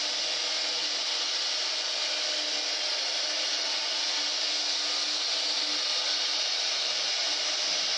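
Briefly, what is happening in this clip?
3-axis CNC router spindle running steadily as it carves wood, a constant motor hum under the cutting noise.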